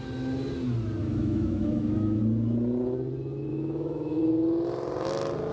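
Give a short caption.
A car engine revving.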